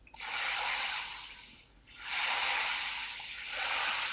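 Hot chickpea broth ladled into a frying pan of garlic, pimentón and flour fried in oil, sizzling as it hits the hot fat. Two ladlefuls: each starts with a sudden burst of hiss that fades over a second or two, the second a couple of seconds in.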